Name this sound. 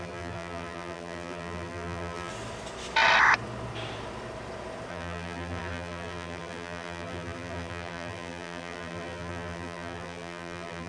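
freight train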